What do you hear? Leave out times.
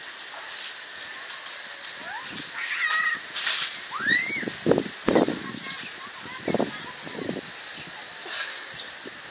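People talking in short stretches.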